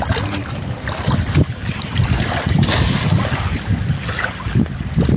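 Strong wind buffeting the microphone in uneven gusts, over small waves lapping at the river's edge, with a few sharp handling knocks.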